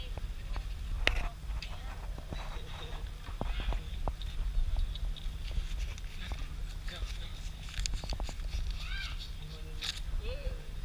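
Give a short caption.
Intermittent faint talk over a steady low rumble, with a few sharp clicks and knocks.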